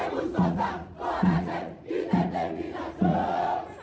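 A group of young marching-band members shouting a chant together in loud, rhythmic phrases of a second or so each. The instruments are silent.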